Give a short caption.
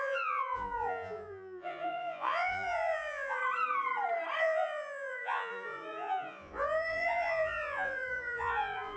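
A yellow Labrador retriever and a brown poodle howling along with a man who howls to them: a long run of loud, overlapping howls, each one sliding down in pitch.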